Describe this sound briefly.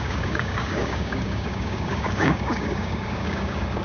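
Lake water sloshing and splashing around a person wading waist-deep while shoving foam float strips under a boat lift frame.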